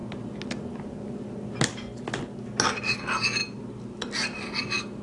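Metal spoon scraping and clinking against a ceramic bowl as the thick ricotta filling is scooped out. A sharp clink comes about two seconds in, then two spells of scraping with ringing clinks.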